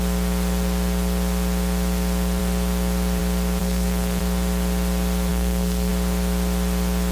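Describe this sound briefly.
Steady electrical mains hum with a buzz of many even overtones and a hiss over it, unchanging in level.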